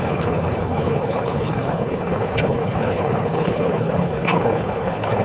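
Light metallic clicks and taps as a small pin is fitted into the slotted steel rail of a gas stove's frame, the sharpest two about two and a half and four and a half seconds in, over a steady low background hum.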